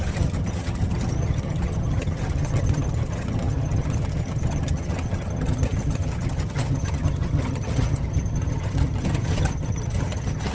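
Truck engine and road noise heard from inside the cab on an unpaved dirt road: a loud, steady low rumble with frequent rattles and knocks from the cab over the rough surface.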